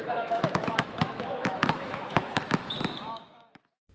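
Several basketballs bouncing on a gym's hardwood floor: many sharp, irregular thuds, with voices chattering over them. The sound fades away shortly before the end.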